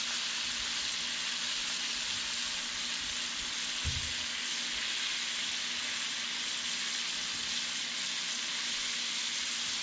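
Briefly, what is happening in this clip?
Floured burbot chunks deep-frying in hot oil in a cast-iron skillet, sizzling steadily, the oil still bubbling hard because the fish is not yet done.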